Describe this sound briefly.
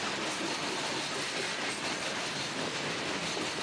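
Coal hopper cars of a long freight train rolling past: a steady, loud rush of steel wheels on rail with a rhythmic clickety-clack of wheels over rail joints.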